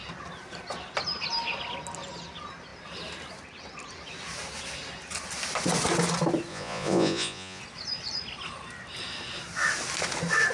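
A kitten scrabbling inside a cardboard box: cardboard rustling and scraping, loudest in two short bursts between five and seven seconds in, with small birds chirping now and then.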